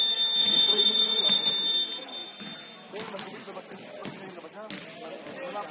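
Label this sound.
buzzer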